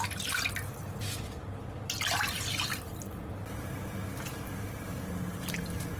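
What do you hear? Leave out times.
Kitchen preparation sounds: light clicks and knocks of utensils and containers.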